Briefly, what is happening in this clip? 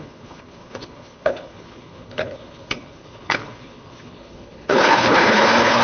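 Several short clicks and knocks.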